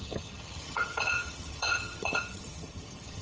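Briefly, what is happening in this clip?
A metal knife clinking and scraping against a nonstick frying pan several times, each clink ringing briefly.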